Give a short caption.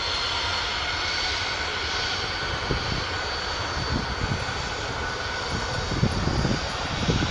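Ryanair Boeing 737-800's jet engines whining steadily at low power as it taxis.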